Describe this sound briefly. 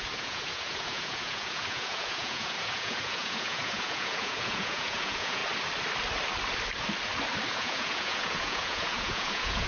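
Small waterfall spilling down a rock bluff and splashing onto the lake surface: a steady rushing hiss of falling water.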